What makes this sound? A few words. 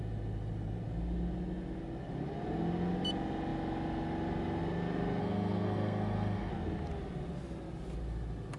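car engine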